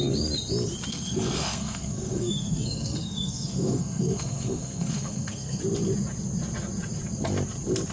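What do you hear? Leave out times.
Wild boars grunting in a series of short, low calls, with a few high bird chirps and a steady insect drone behind.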